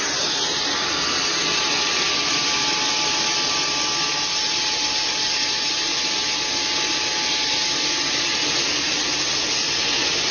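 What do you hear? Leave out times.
Pneumatic grain conveyor running.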